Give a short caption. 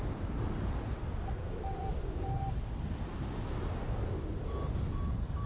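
Wind buffeting the microphone in flight under a paraglider.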